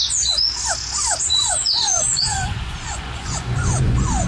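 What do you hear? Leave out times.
Short high puppy whimpers and squeaks from border collie puppies.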